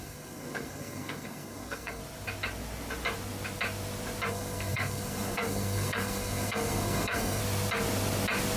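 Regular mechanical ticking, a little under two ticks a second, growing steadily louder, over a low steady hum.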